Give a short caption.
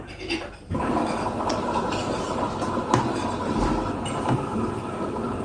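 A metal fork and spoon clink and scrape in a plastic tub of noodle soup as noodles are twirled up and slurped.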